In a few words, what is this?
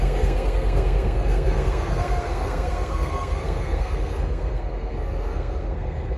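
diesel locomotive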